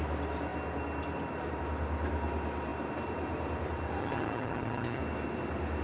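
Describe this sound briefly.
Slow-moving freight train of covered hoppers and a caboose rolling along the rails, with the steady low drone of a CSX GP40-2 diesel-electric locomotive running throughout.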